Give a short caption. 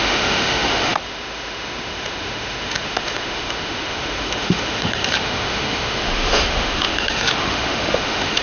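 Knife carving the bowl of a wooden spoon.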